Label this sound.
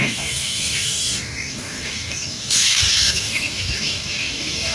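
ambience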